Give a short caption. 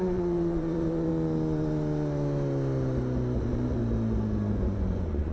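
Kawasaki ZX-10R inline-four with an SC Project exhaust, heard from the saddle.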